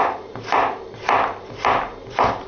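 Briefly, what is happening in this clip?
Chef's knife slicing courgette into julienne strips on a plastic cutting board.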